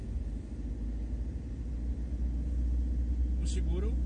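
Low, steady rumble of a school van's engine and tyres on rough asphalt, heard from inside the cabin while driving, getting louder about halfway through.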